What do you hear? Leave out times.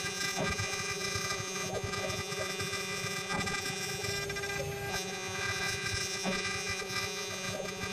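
Six-spindle CNC wood router running, its spindle whining at a steady pitch while the cutter carves a wooden cylinder turned on the rotary axis.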